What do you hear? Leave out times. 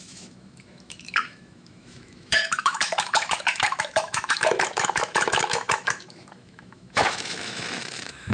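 Eggs being beaten in a glass bowl: rapid, clinking strokes in two spells.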